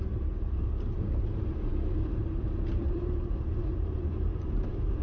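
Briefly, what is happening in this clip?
Steady engine and road rumble inside a moving kindergarten bus, heard from the cabin.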